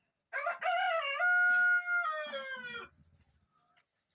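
A rooster crowing once: a single crow about two and a half seconds long, beginning about half a second in with short wavering notes, holding one steady note in the middle, then falling away in pitch at the end.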